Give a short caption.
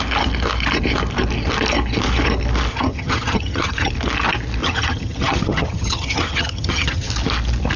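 Close-miked eating of roasted pork knuckle (schweinshaxe): biting, chewing and lip smacks, made up of many small sharp clicks.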